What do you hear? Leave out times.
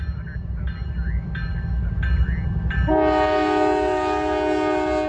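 Norfolk Southern diesel locomotive blowing its air horn for a grade crossing.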